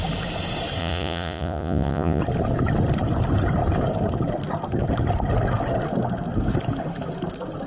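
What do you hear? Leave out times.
Scuba diver breathing through a regulator underwater.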